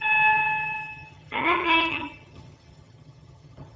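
OTIS elevator arrival chime: a single ding that rings and fades over about a second as the car reaches its floor, followed by a short recorded voice announcement from the car.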